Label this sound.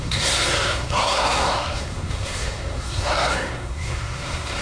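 breathing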